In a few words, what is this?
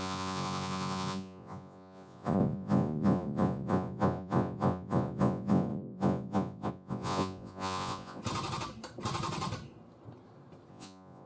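hammer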